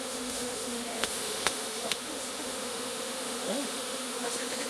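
A swarm of honeybees flying in the air, a steady, dense hum of many wings, while the swarm is being hived. A few brief clicks sound about a second to two seconds in.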